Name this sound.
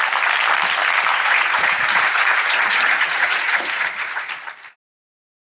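applause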